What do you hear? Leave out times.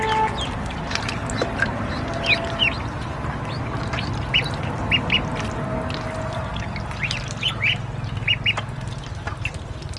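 Ducklings peeping: many short, high calls in quick clusters.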